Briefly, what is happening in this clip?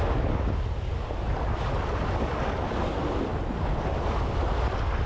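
Choppy sea water washing and splashing against a rock breakwater, with wind buffeting the microphone in a steady low rumble.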